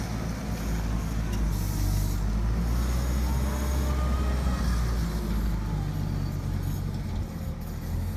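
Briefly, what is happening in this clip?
Cat 902 compact wheel loader's diesel engine running steadily as the loader drives and turns on gravel.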